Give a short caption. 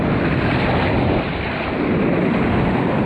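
Rushing water around a kayak, with spray hitting the camera and wind noise on the microphone: a steady, loud rush.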